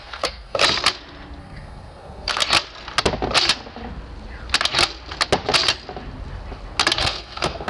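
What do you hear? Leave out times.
Metallic clicks and clacks of an MKA 1919 semi-automatic 12-gauge shotgun's action being worked by hand: the bolt racked and shells cycled out of the ejection port, with the box magazine handled.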